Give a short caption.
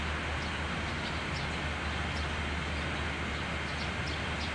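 Diesel locomotive engine idling with a steady low rumble.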